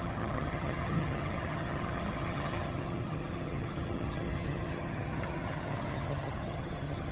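Boeing 787-9 jet engines running as the airliner taxis: a steady low rumble and hiss. There is one brief low thump about a second in.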